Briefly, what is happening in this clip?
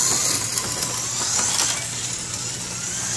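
Slot cars whizzing past on the track, their small electric motors whining up and down in pitch with a rush of wheels on the lane.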